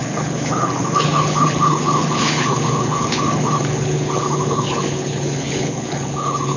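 A bird calling: a run of quick, evenly repeated notes lasting about three seconds, then two shorter runs, over a steady high-pitched drone.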